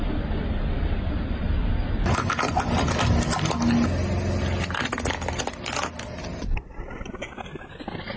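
A car tyre rolling slowly over small objects on asphalt, with a low rumble from the car and a run of crunching and crackling from about two seconds in as the items are crushed. The sound changes abruptly about six and a half seconds in.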